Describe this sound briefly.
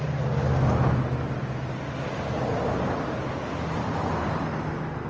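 Fast traffic on a trunk road: vehicles passing one after another, each swelling and fading with tyre noise over a steady low engine drone.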